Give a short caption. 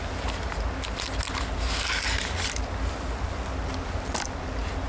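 Sharp clicks and knocks of a steel knife against split wooden kindling sticks.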